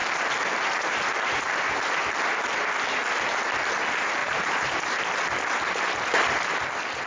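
Audience applauding steadily in a large hall, easing off slightly near the end.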